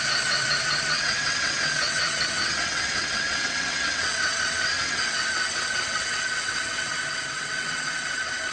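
Diamond core drill running steadily as it bores a hole through the concrete floor, a constant high motor whine with a slight waver as the bit cuts.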